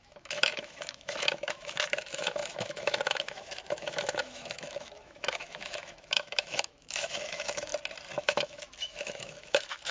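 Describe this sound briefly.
Hard lollipop candy cracking and crunching in a cast-iron meat grinder.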